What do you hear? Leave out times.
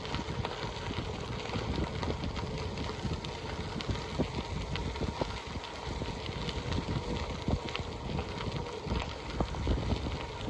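Bicycle rolling along a crushed-gravel trail: a steady low rumble from the tyres on the gravel, with frequent small rattles and knocks from the bike and a faint steady hum underneath.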